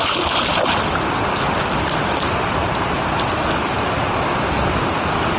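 A splash of shallow river water lasting about a second, followed by the steady faint rush of the flowing river.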